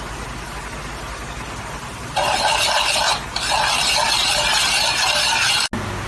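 Metal spoon stirring sugar and yeast into warm water in a bowl: a steady scraping swish that starts about two seconds in and cuts off suddenly near the end. A short high beep follows just after.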